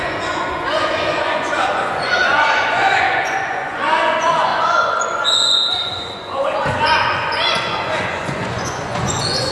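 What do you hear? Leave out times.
Indoor basketball game sounds: players and spectators shouting and calling out over one another, with a basketball bouncing on the hardwood court, all echoing in a large gym.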